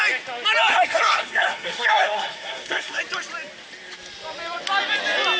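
Players and spectators shouting at an outdoor football match, one long falling call near the end. There are a few sharp knocks of the ball being kicked.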